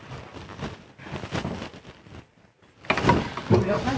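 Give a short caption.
Scattered knocks and thunks of workshop objects being handled and moved while someone rummages to get out a router cutter, with a cluster of sharp clicks late on.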